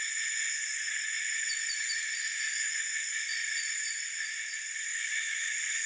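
Dense, steady chorus of night insects in the rainforest, several high-pitched layers sounding at once, with a faint run of quick chirps about one and a half seconds in.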